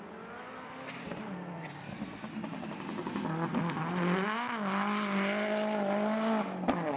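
Autosprint car's engine running hard at high revs as it speeds past on a dirt track. It grows louder with a rising note up to about four and a half to six and a half seconds in, then the note drops sharply and the sound falls away near the end.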